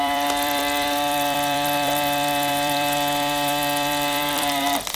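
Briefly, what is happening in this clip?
Battery-powered portable air pump (bait aerator) running with a steady electric hum.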